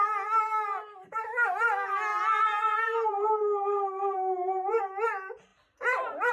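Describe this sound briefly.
A dog howling in long held notes at about the same pitch.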